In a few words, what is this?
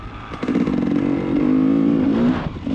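motorcycle engine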